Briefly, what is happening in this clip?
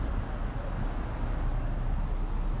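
Road traffic: cars driving past close by, a steady noise with no single event standing out.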